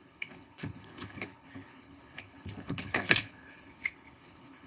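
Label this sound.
pencil on paper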